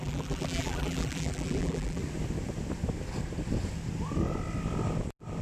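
Wind buffeting the microphone over the steady wash of surf at the shoreline. The sound cuts out for an instant near the end.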